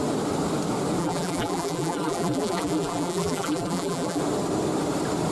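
River water rushing steadily past rocks, with a few faint clicks.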